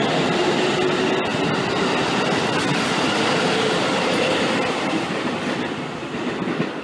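A red Keikyu electric train runs past along the station platform: its wheels rumble on the rails, with a faint motor whine rising in pitch. The sound dies away toward the end as the last car clears the platform.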